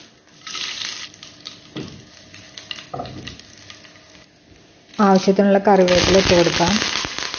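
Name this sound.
frying oil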